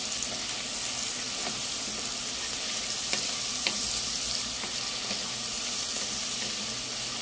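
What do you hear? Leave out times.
Pork, onions and garlic sizzling in hot oil in a nonstick pot, stirred with a wooden spatula that clicks against the pan a few times.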